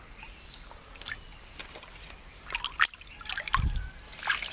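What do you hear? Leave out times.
Water sloshing and trickling as someone wades in a shallow stream.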